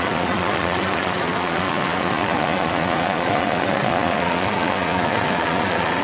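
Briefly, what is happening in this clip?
Small electric rice-milling chakki (huller/polisher) running with a steady mechanical drone, milled rice streaming from its chute into a plastic tub.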